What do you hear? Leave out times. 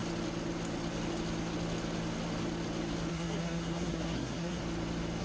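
Aerolite 103 ultralight's engine and propeller running steadily at low power while taxiing.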